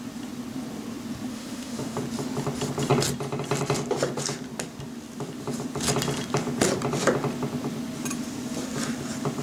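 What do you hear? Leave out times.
A chef's knife slicing a lemon on a wooden cutting board: short runs of knife strokes knocking on the board.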